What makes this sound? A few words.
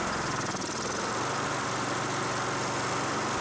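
lawn mower engine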